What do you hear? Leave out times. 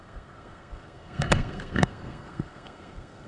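Wind on the microphone and water sloshing around a camera held low at the surface.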